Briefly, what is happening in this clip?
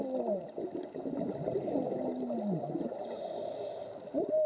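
Muffled underwater gurgling and bubbling heard through an underwater camera housing, full of short pitch sweeps.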